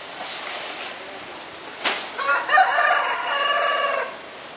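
A rooster crowing once, about two seconds in: a broken start and then a long held note, preceded by a sharp click.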